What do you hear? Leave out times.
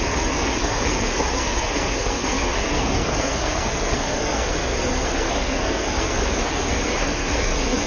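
Shallow rocky creek running over a riffle: a steady rush of water.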